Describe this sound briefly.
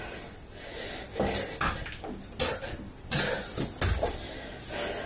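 A man breathing hard from the exertion of burpees, with several thuds of hands and feet landing on a rubber floor mat.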